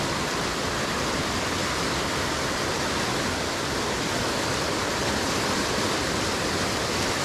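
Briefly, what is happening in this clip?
River rapids rushing over and around boulders, a steady, unbroken roar of white water close to the microphone.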